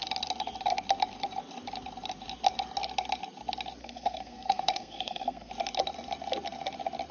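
Rapid, irregular crackling and popping from the 'lightning in a test tube' reaction, over a steady high-pitched hum. Potassium permanganate in concentrated sulfuric acid forms manganese heptoxide, which sets off small flashes, or mini explosions, in the alcohol layer above it.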